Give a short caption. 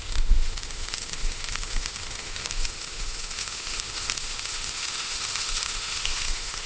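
A salmon fillet sizzling skin side down in hot olive oil in a carbon steel skillet over campfire coals.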